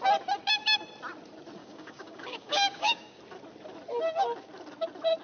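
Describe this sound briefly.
Whooper swans calling.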